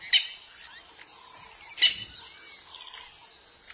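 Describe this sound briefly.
Wild birds chirping and calling.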